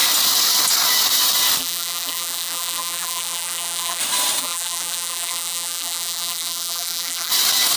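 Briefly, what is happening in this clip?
Laser cutting machine flying-cutting 2 mm steel sheet at 10 m/min: a steady high hiss from the cut, with a thin steady whine and fine scattered ticks as the head cuts rows of small holes.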